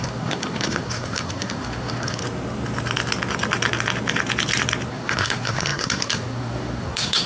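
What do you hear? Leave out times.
Pressed eyeshadow being scraped and crumbled out of its pan with a small metal spatula.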